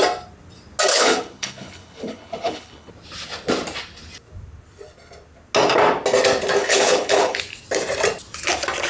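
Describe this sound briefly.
Small metal tins with lids being handled: lids clacking on and off, tins set down on a hard surface, and wrapped tea sachets rustling as they are dropped in.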